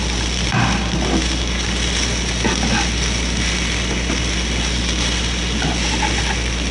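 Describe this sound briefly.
A steel spoon stirs and scrapes a dry mix of grated coconut, pumpkin pulp and spices in a non-stick pan, with scattered small scrapes and clicks over a faint steady sizzle as the mix roasts on a low flame.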